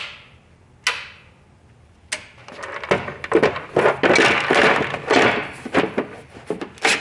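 Three sharp clicks about a second apart as the mower's dash toggle switch is flipped to test the LED light bar. Then a run of knocks and clatter as the plastic fender is lifted and fitted onto the mower. Near the end comes a loud burst from a cordless impact driver starting on a fender screw.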